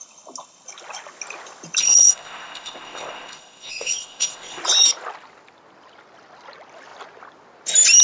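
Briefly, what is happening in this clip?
Manatee vocalizations: short, high-pitched chirps and squeaks in clusters.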